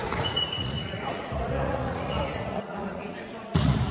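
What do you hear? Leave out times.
Volleyball rally in a gym: the ball is struck in a series of sharp smacks, about seven of them, with players shouting and calling to one another. Each hit echoes in the large hall.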